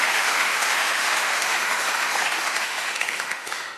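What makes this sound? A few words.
applause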